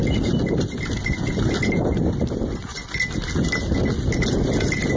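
A pair of yoked plough bullocks walking close past, with the irregular shuffling and knocking of their movement and harness.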